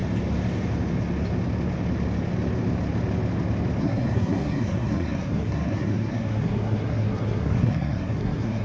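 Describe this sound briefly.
River passenger boat's engine running with a steady low drone under a constant hiss, heard from the open deck while under way.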